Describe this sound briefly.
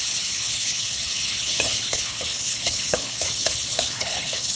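Garlic cloves sizzling in hot oil in a metal wok, a steady frying hiss.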